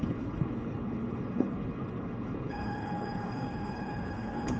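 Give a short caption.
E2 series Shinkansen standing at a station.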